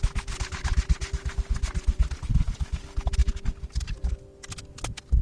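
Tarot cards being slid and mixed by hand across a velvet cloth: a dense run of soft rubbing and light knocks, turning sharper and clickier in the second half as cards are handled and laid down.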